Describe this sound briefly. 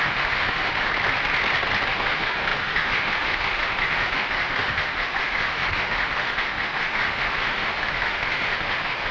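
Crowd applauding steadily, a dense crackle of many hands.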